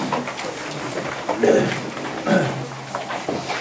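Paper pages of a book being turned and handled close to the microphones, with light rustling and clicks, and a few short, low murmurs of a man's voice.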